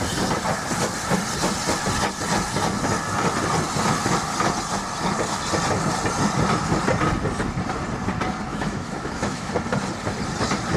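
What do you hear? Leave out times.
BR Standard Class 5 4-6-0 steam locomotive 73129, with Caprotti valve gear, working a passenger train past.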